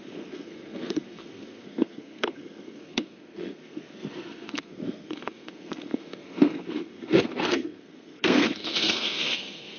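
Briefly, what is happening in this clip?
Trail camera being pawed and knocked about by an animal, heard through its own microphone: scattered sharp knocks on the housing.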